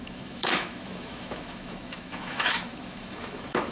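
Handling noise from nail-art work: two sharp clicks about three seconds apart, the first the loudest, with a soft brief rustle between them as fingers and small tools touch the plastic practice nail tip and the work surface.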